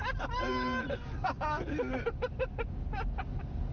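Laughter inside a moving car's cabin: a long, held laughing cry about half a second in, then quick bursts of laughter, all over the car's steady low road and engine rumble.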